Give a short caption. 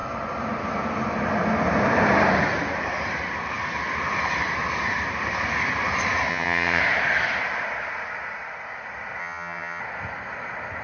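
Czech Railways (České dráhy) passenger coaches passing at speed.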